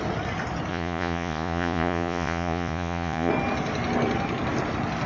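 Steady low rumbling background noise that barely changes in level, with a few faint brief tones near the middle.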